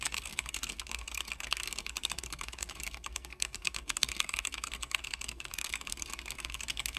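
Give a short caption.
Stock, unmodified Leaven K550 budget mechanical keyboard being typed on fast and steadily.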